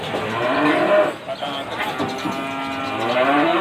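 Cattle mooing: a call in about the first second, then a long held moo through the second half that slowly rises in pitch.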